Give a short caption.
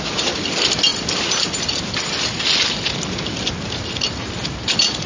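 Leaves rustling.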